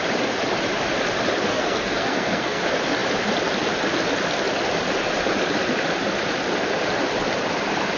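Small rocky creek running over stones in a shallow riffle: a steady rushing of water.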